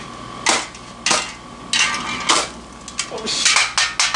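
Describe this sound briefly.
Aluminium pop can on 110-volt household mains arcing.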